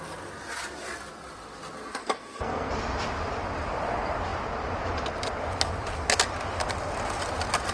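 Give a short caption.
Skateboard wheels rolling on concrete, broken by sharp clacks of the board hitting the ground.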